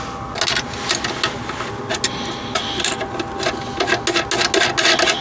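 Irregular small clicks and clinks of cable ring terminals and plastic terminal caps being handled and fitted onto an inverter's DC input posts, coming thicker and faster near the end.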